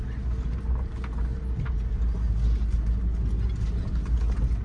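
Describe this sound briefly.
Suzuki Jimny heard from inside the cabin as it crawls over a rutted dirt track.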